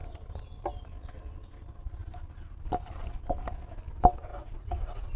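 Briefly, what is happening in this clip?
A metal spoon knocking and scraping against a steel bowl, a string of irregular clinks with short metallic rings, as the spiced potato-and-egg mixture is scooped out.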